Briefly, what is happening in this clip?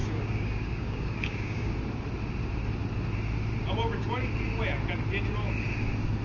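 Steady low hum of idling police vehicle engines, with faint, indistinct voices in the background.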